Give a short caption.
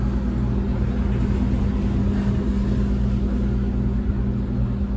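Steady low hum of a kitchen appliance motor: one constant low drone with a faint regular pulsing beneath it.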